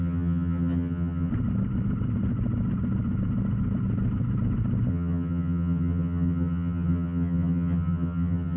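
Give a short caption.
Motorcycle engine idling steadily at an unchanging pitch.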